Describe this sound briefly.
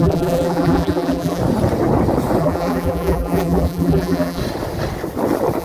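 Wind buffeting the microphone over a steady rushing hiss of sliding down packed snow, with scattered sharper scrapes.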